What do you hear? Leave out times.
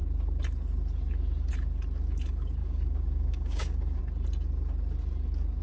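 Car engine idling, a steady low rumble inside the cabin, with many small clicks and rustles from handling and eating food.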